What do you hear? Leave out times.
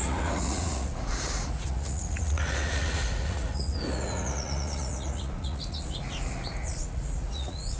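Birds chirping in the background, short high falling whistles at scattered moments, over a steady low hum.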